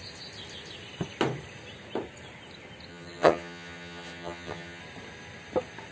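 A metal spoon scraping and prying into the flesh of a round zucchini, giving a handful of sharp crunches and clicks, the loudest about three seconds in. Birds chirp faintly over a steady outdoor hiss near the start.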